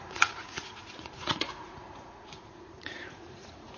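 Tarot cards being handled and drawn from a fanned deck: a handful of faint, short clicks and soft rustles, spaced out over near silence.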